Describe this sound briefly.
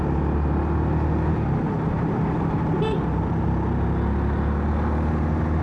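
Honda RS150R's single-cylinder four-stroke engine running at steady cruising revs while being ridden, its pitch holding level, with road and wind noise mixed in.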